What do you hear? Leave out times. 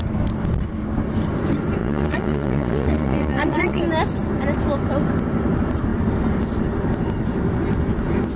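Steady road and engine noise heard from inside a car cruising at highway speed.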